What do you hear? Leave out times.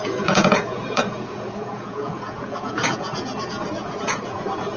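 Lacquered woodless watercolour pencils clicking and clattering against each other and their plastic case as one is picked out.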